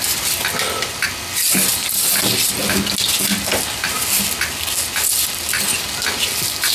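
Hand-knotting cast-net meshes with a netting needle over a wooden mesh gauge: faint, irregular small clicks and rustles as the cord is drawn through and each knot snugs down.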